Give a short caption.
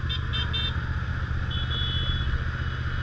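Motorcycle engine running steadily at a slow riding pace, heard from on the bike with wind noise on the microphone. Other engines nearby rise and fall in pitch a few times, and a few brief high chirps come and go.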